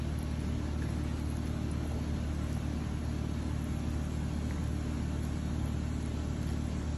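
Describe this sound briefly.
A steady low mechanical hum, with a few faint clicks scattered through it.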